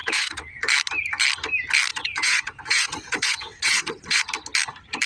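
Socket ratchet wrench clicking in quick repeated strokes as its handle is swung back and forth on the flywheel of a small Briggs & Stratton engine.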